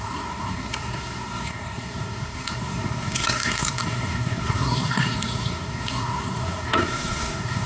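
Bites into a raw green banana: a short cluster of crisp snaps about three and a half seconds in, with another single sharp snap a few seconds later.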